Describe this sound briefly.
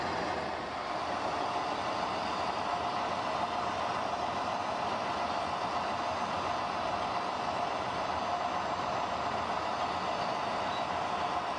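RC model fire truck's sound module playing a German two-tone siren, alternating between two pitches.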